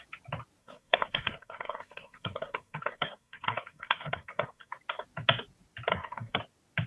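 Typing on a computer keyboard: a quick, irregular run of faint key clicks, heard through a video-call microphone.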